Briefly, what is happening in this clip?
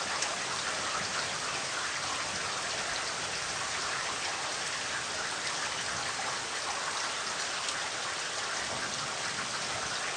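Heavy rain falling steadily, a dense even hiss of drops.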